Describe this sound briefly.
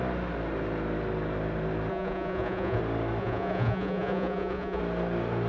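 Arctic Cat Wildcat Trail side-by-side's engine running steadily under way, heard from the cab.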